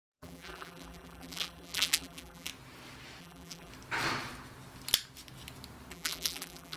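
Small paper pouch holding a syringe cap being torn open and handled, starting about half a second in: crinkly rustling with sharp crackles and clicks and one longer tearing swish about halfway.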